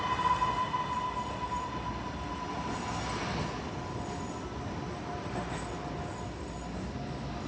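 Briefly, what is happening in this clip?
MBTA Green Line light-rail train running into an underground station and past the platform.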